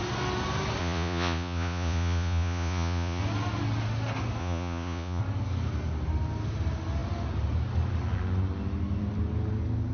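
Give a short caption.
Road traffic: cars and trucks driving across and past a railroad crossing, engines rising and falling in pitch.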